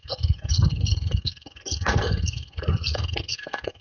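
Small birds chirping repeatedly in the trees, over low, irregular thuds of footsteps on a dirt path, with one sharp click about two seconds in.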